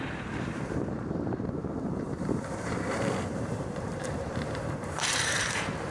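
Longboard wheels rolling over pavement with a steady rumble, wind buffeting the microphone, and a short sharp hiss about five seconds in.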